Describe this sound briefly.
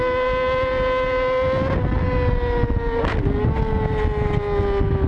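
A high-revving motorcycle engine holds a steady, high-pitched note.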